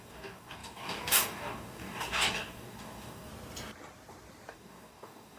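Metal jar lifter clinking and knocking against glass canning jars and the enamelware canner as a quart jar is lifted out of the hot water bath and moved. The loudest clink comes about a second in and another about a second later, with a few lighter clicks after.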